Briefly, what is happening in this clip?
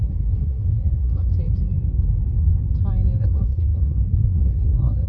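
Steady low rumble of a car driving along a narrow country lane, heard from inside the cabin, with faint voices now and then.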